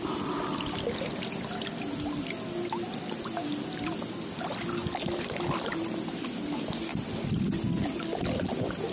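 Shallow water sloshing and trickling right at the microphone, which sits at the waterline, with scattered small clicks. The splashing grows louder in the second half.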